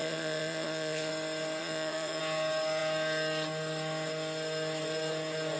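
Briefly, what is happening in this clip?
CNC key-cutting machine running steadily as its spindle cutter mills a key blank held in the clamp, a constant motor whine with a light scraping of metal.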